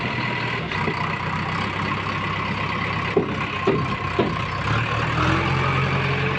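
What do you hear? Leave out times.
JCB 3DX backhoe loader's diesel engine running under load as the front bucket works a mud pile, with a steady whine over the engine.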